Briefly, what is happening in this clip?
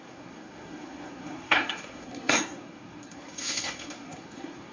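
Metal pestle pounding whole spices (ginger, green cardamom, fennel seeds) in a metal mortar.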